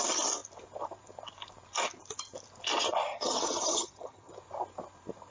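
A person slurping saucy instant noodles off chopsticks: two long, loud slurps, one at the start and one about two and a half seconds in, with wet chewing and lip smacks between and after them.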